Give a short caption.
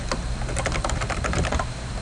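Typing on a computer keyboard.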